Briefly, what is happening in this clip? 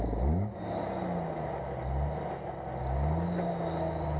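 Off-road SUV's engine revving hard as it crawls up a muddy slope, the revs rising and falling again and again.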